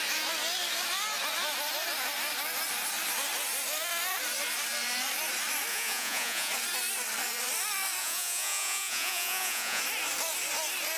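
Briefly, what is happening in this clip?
Several 1/8-scale nitro RC buggies racing, their small two-stroke glow engines screaming at high revs and overlapping. Each engine's pitch rises and falls as the cars accelerate down the straights and brake into the corners.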